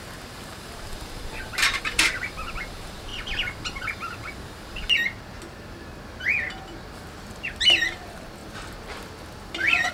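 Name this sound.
bird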